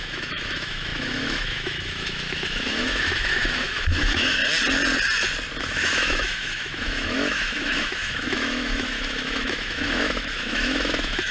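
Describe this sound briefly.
A Beta 300 RR two-stroke enduro motorcycle engine, ridden hard off-road: it revs up and drops back again and again as the throttle is worked. A few sharp knocks come through.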